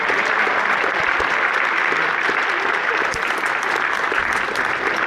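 Audience applauding at the end of a stage dance number: dense, steady clapping from many hands. A single sharp click stands out about two-thirds of the way through.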